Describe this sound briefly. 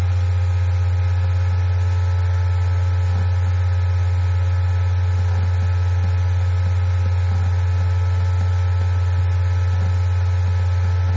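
Steady low hum with several fainter steady whining tones above it, unchanging throughout: a laptop's cooling fan picked up by the laptop's own built-in microphone.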